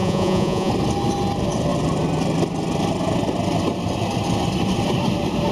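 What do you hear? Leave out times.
Passenger train coaches rolling past close by: a loud, steady rumble of wheels on rails, with brief thin squeals now and then.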